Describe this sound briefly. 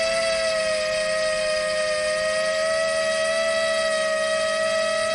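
Motors and propellers of a Rekon 5 FPV quadcopter on a 6S battery, whining steadily in cruise, the pitch drifting slowly up and down with throttle.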